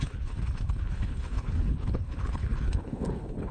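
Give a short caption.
Wind buffeting the microphone while a KingSong S22 electric unicycle is ridden over a bumpy dirt trail, with a stream of sharp knocks and rattles from the wheel and pedals hitting the ground.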